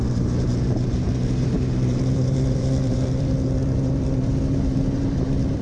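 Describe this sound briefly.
Motorcycle engine running at road speed, heard from on the bike over a steady rush of wind.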